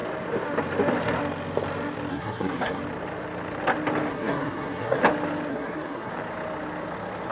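JCB backhoe loader's diesel engine running steadily under digging load, with scattered sharp knocks and crunches of rocks and gravel as the bucket works the stony ground.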